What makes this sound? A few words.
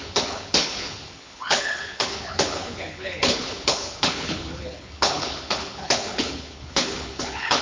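mat impacts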